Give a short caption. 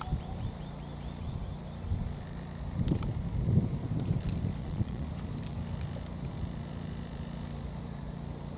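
Outdoor ambience.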